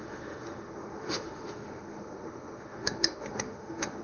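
Plastic fins of an Estes Star Hopper snap-together model rocket clicking into the holes of the plastic fin can: one sharp click about a second in, then a quick run of four or so clicks near the end, over faint room hiss.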